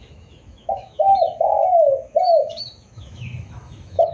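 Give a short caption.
Spotted dove cooing over and over.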